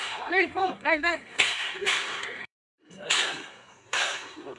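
Several pistol shots, spaced about a second apart, each with a long echo trailing off the range berms.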